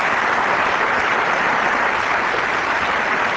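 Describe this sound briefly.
A large audience applauding, a steady, dense clapping.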